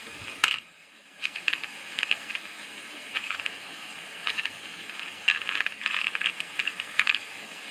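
Small stones and metal pieces clicking and clinking against each other and a plastic tub as a hand sorts through them: a run of short, light clicks.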